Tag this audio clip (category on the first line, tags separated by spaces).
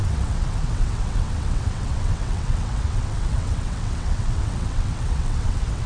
Soundscapes > Nature
field-recording phenological-recording natural-soundscape raspberry-pi nature meadow soundscape alice-holt-forest